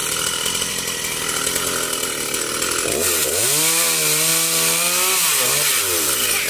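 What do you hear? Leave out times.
Gasoline chainsaw cutting through a felled palm trunk.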